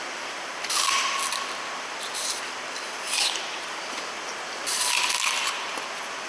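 Crisp crunching clicks of a raw apple being bitten and chewed, in three short clusters about two seconds apart, over a faint steady hiss.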